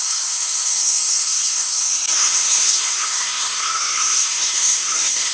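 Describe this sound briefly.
Handheld angle grinder with a cut-off disc cutting through flat steel bar stock: a steady high whine with the rasp of the disc biting the metal, cutting out a knife blade's outline.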